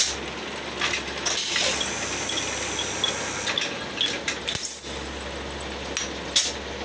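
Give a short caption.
Small plastic-bottle blow-molding machine running, with a steady mechanical noise broken by frequent sharp metallic clanks and clicks at irregular intervals, and a few brief hissing stretches.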